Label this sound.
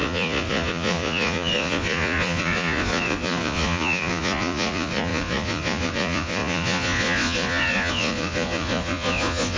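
engine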